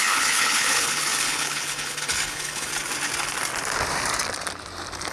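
Bear Mountain wood pellets pouring from a bag into a pellet grill's hopper: a steady rushing rattle, loudest at the start and tapering off toward the end.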